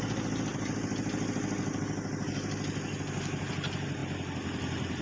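A van's engine running steadily, heard from inside the cabin.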